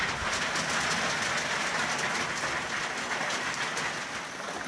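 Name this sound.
rain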